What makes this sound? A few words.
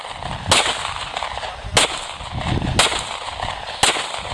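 gunshot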